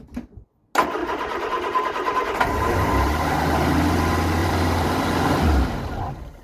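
Vauxhall Viva four-cylinder engine on a newly fitted Weber carburettor catching suddenly after a few light clicks and running fast, racing like the clappers, for about five seconds before it stops.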